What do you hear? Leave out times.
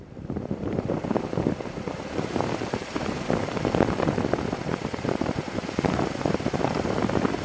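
Wind buffeting the microphone of a handlebar-mounted camera on a bike riding a dirt road, mixed with the rumble of the ride over the rough surface.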